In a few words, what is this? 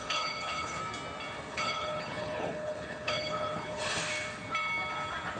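bell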